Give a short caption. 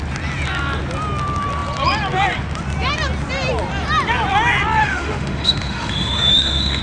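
Coaches and spectators shouting from the sideline of a youth football game.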